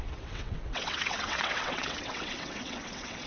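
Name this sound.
pouring water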